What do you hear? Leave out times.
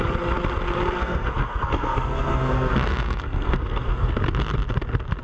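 Racing kart's two-stroke engine heard onboard at race speed, revving up in long rising sweeps and dropping back again and again.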